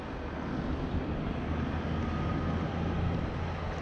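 Steady low engine rumble of road traffic with outdoor hiss, growing louder through the middle and easing a little near the end.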